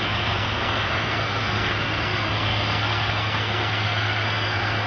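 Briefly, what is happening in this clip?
Jet airliner engines running at a steady pitch: an even rush of noise over a low hum, with several fixed high whining tones and no rise or fall.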